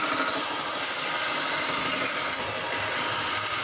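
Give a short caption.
Wood lathe running while a hand-held turning chisel cuts a spinning wooden spindle: a steady scraping of the cut.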